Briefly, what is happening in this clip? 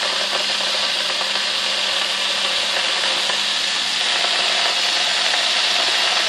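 Silvercrest glass electric kettle heating water: a steady hiss of water coming up toward the boil, growing slowly louder.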